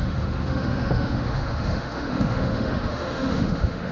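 Wind buffeting the microphone on a boat, over a steady low rumble, with a couple of sharp knocks, the loudest near the end.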